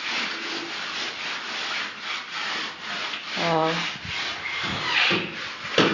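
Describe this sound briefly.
A mason's trowel scraping over fresh cement render on a concrete ledge in repeated strokes, smoothing the surface.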